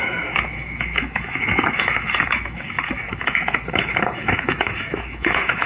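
A sheet of origami paper being folded and creased by hand: irregular crinkling and rustling with sharp little paper snaps, the loudest a little past five seconds in.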